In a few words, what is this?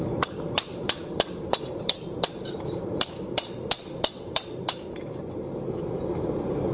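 hammer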